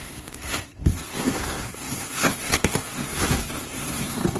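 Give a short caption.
Plastic bubble wrap crinkling and rustling as bubble-wrapped packets are grabbed and shifted about inside a cardboard box.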